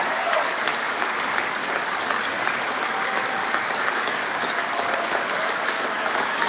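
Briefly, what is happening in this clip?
Large audience applauding steadily, many hands clapping at once.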